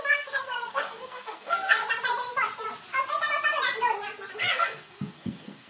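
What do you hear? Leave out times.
People talking over shrimp sizzling in oil in a wok, with a few knocks of utensils against pans.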